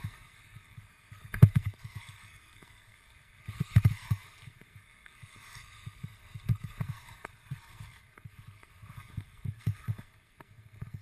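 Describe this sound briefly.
Skis scraping and sliding over packed snow and moguls, a steady low rumble broken by sharp knocks as the skis hit bumps.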